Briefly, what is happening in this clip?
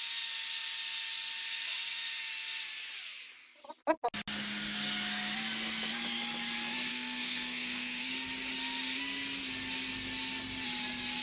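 Electric drill spinning a wool buffing pad against a car's paint and glass: a steady motor whine.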